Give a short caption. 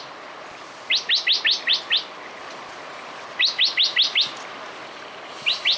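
Yellow-eared bulbul calling: quick runs of short, high, upward-sweeping notes.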